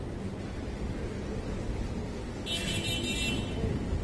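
Street traffic noise: a steady low rumble of passing vehicles, with a brief shrill tone a little under three seconds in.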